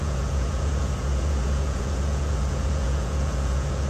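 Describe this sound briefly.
Passenger boat's engine running steadily while under way, a constant low drone with an even rush of noise over it.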